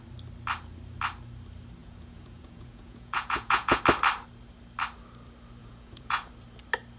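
Fingers tapping the drum pads of an Akai MPK225 MIDI controller: three evenly spaced taps, a quick run of about six in the middle, then a few more scattered taps.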